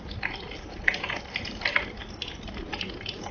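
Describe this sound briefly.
Rolls of battered food deep-frying in a pan of oil.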